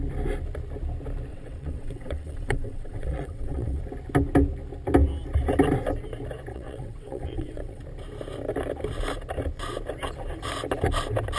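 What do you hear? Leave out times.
Choppy harbor water slapping and splashing against a small boat's hull in irregular knocks, over a low wind rumble on the microphone.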